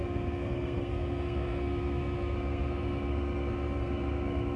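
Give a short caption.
Airbus A319 jet engines at climb power after takeoff, heard from inside the passenger cabin. They run as a steady, even drone: a set of constant humming tones over a low rumble and rushing air.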